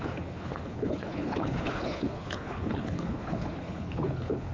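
Wind on the microphone and water lapping against a kayak hull, with scattered light clicks and taps from hands handling a jig head and soft-plastic lure.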